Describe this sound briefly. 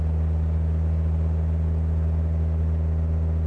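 A river boat's engine running steadily at cruising speed, a loud low drone.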